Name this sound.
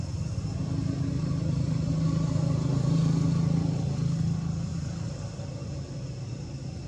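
engine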